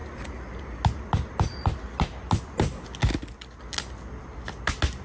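Hammer driving roofing nails by hand through an old 3-tab asphalt shingle: a quick run of about eight sharp strikes, then a lone strike and three more near the end.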